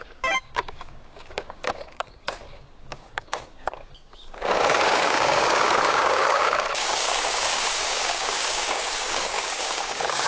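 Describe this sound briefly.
Die-cast toy cars clicking and knocking against the plastic slots of a toy car-carrier truck case.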